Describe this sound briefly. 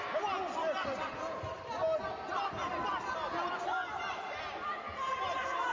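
Ringside crowd at a boxing bout shouting over one another, many voices overlapping without clear words.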